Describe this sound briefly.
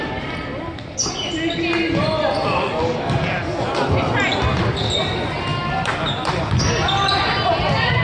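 Basketball bouncing on a hardwood gym floor with repeated sharp knocks, under shouting voices of players and spectators, echoing in a large gym.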